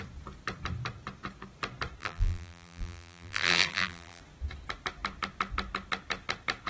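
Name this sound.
cotton swab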